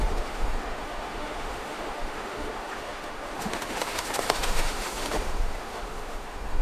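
Wind buffeting the microphone in gusts, over the steady rush of a river running through a shallow riffle.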